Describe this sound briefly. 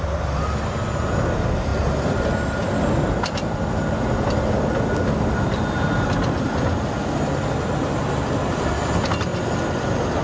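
2009 John Deere 9230 four-wheel-drive tractor's 9.0 L diesel engine running steadily as the tractor is shown around the yard.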